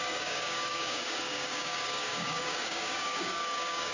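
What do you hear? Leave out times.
A robot vacuum cleaner running with a steady whir and hum.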